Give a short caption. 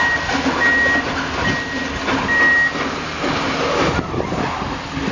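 CSX ballast regulator's diesel engine running steadily as the machine moves along the track.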